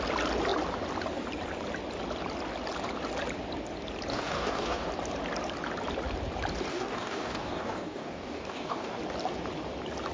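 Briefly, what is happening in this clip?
Clear mountain river running over a stony bed.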